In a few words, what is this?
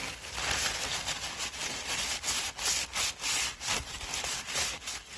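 scrubbing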